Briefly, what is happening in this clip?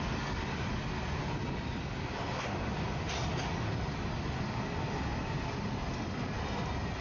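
Covered hopper cars of a freight train rolling past: a steady rumble of steel wheels on rail, with a few sharp clicks from the wheels and couplers.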